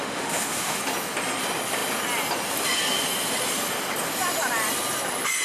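Train of LRC passenger cars rolling slowly over curved track and switches, with a steady noise of steel wheels on rail. Brief thin wheel squeals come about halfway through and again near the end.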